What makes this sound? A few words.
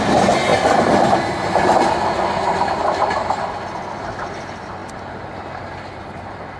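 train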